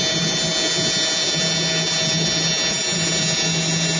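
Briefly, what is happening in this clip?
TIG welding arc from an Everlast Typhoon 230 welding a sheet-metal trim/tilt reservoir, giving a steady buzz.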